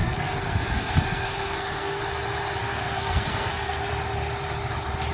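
Diesel farm machinery running steadily: a low engine rumble with a faint, steady whine over it.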